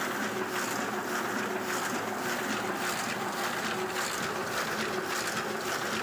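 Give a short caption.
Heidelberg sheet-fed offset printing press running.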